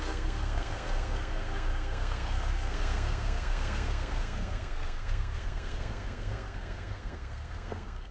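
Safari vehicle wading through a flooded stream crossing: water churning and splashing along its side and wheels, with heavy wind rumble on the microphone. The sound cuts off sharply near the end.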